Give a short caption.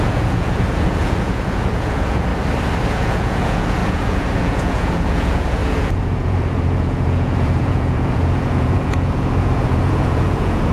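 A tour boat's engine running with a steady low hum, under wind on the microphone and water rushing past the hull.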